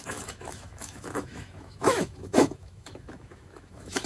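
Zipper of a Loungefly faux-leather fanny pack being unzipped, with two short louder pulls about halfway through amid soft handling rustle of the bag.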